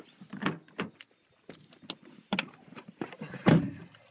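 Car keys jangling amid scattered handling clicks and knocks, with one heavier, deeper thump about three and a half seconds in as the car door is shut.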